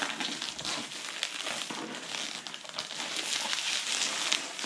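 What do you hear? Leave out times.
Black plastic wrapping crinkling and crackling as it is torn and pulled off a cardboard box by hand.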